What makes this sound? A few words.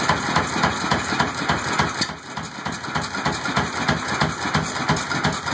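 hit-and-miss engine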